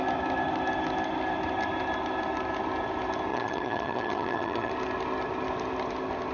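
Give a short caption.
OO gauge model freight train, a Freightliner diesel locomotive hauling hopper wagons along the track: a steady motor hum and rolling wheel noise with faint clicks, slowly fading as the locomotive draws away.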